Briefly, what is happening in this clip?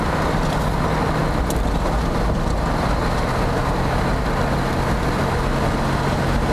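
Intake and engine sound of a 2001 Chevrolet Blazer's 4.3-litre V6, fitted with a Spectre aftermarket intake. It is revved.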